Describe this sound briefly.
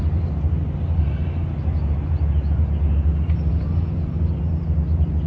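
Steady, unbroken low outdoor rumble, with a few faint, brief chirps and clicks above it.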